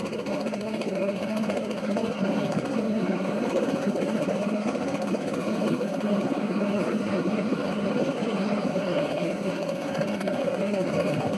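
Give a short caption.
Scroll saw running steadily, its reciprocating blade cutting a letter shape out of thin white sheet material.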